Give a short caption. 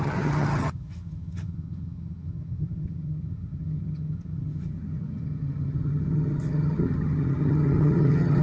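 Sports cars accelerating hard away one after another. In three loud pulls the engine pitch climbs and drops sharply at each upshift. The last loud pull comes from a Lamborghini Huracán Performante Spyder's V10.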